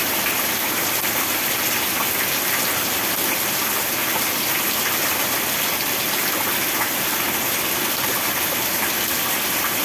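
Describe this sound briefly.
Heavy rain pouring down: a steady, even hiss with a few faint drip ticks scattered through it.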